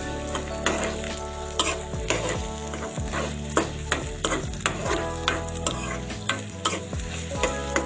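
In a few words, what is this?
frying food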